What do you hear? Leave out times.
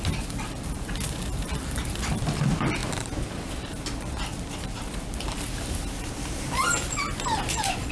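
Eight-week-old Mittelspitz (German Spitz) puppies playing, with scattered clicks and knocks from paws and claws on a tile floor.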